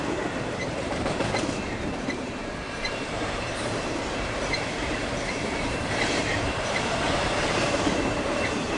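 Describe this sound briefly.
BNSF freight train's cars rolling past, a steady clickety-clack of wheels over the rail, with a thin steady high ringing above it.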